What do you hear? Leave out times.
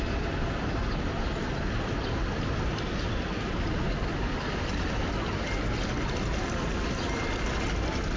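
City street ambience: a steady wash of background noise with a low rumble and no clear voices.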